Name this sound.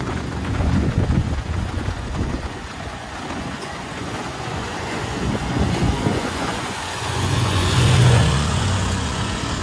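rain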